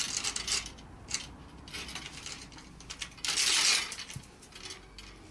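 Handling noise from hands working at the end of a wooden aerial rod: a string of short scrapes and rustles, with a louder, longer scrape about three and a half seconds in.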